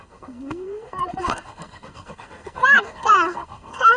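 A dog panting quickly and steadily, with two short, loud voice calls about three seconds in.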